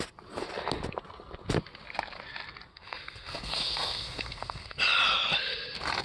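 Footsteps and handling noise: scattered clicks and knocks with rustling, louder about four and a half seconds in.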